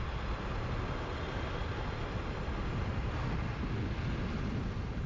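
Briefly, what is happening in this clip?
Motorcycle engine running at a steady cruise while riding, with heavy wind rush over the microphone.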